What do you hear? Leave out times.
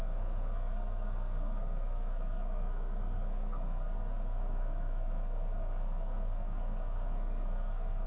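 Semi truck's diesel engine idling steadily, heard from inside the cab as a constant low drone.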